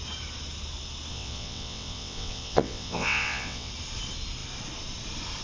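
Pliers tugging at an old tire plug's cord stuck in a mower tire: one sharp click about two and a half seconds in as the grip slips, followed by a brief hiss, over a steady low hum.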